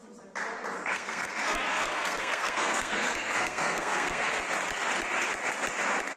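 Audience applauding with many hands clapping at once, starting about half a second in and cut off suddenly near the end.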